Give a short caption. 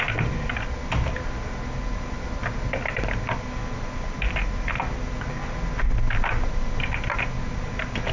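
Computer keyboard typing in short bursts of keystrokes separated by brief pauses.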